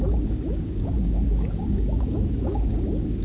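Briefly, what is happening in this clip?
Steady underwater bubbling and gurgling over a low rumble, unbroken throughout.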